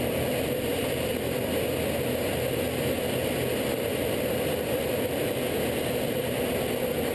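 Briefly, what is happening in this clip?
Steady air rush and engine drone inside a glider's cockpit while it is towed into a climb behind a propeller-driven tow plane. The sound stays even, with no breaks.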